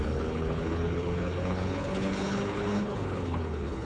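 1975 Chevrolet Cosworth Vega's 2.0-litre dual overhead cam four-cylinder engine pulling the car along the road, its note rising gradually in pitch as it accelerates, over tyre and road noise.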